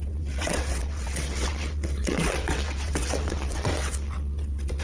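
CRKT Squid folding pocketknife cutting open a shipping package: scattered scrapes, clicks and rustles as the tape is slit and the box handled, the sharpest about two seconds in.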